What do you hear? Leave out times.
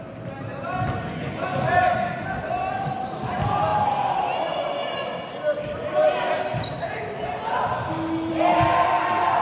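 Basketball bouncing on a hardwood court in a large, echoing sports hall, among the shouts of players and spectators.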